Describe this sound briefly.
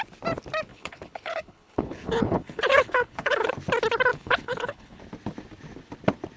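Repeated high-pitched squeaky animal calls, coming in short clusters of quick chirps throughout.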